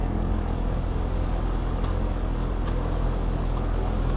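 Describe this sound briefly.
Kawasaki Ninja ZX-6R's inline-four engine running at low revs.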